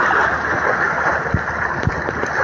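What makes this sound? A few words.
surf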